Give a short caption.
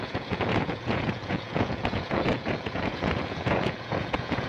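Two buses running side by side at speed, a steady engine drone under dense road and wind noise.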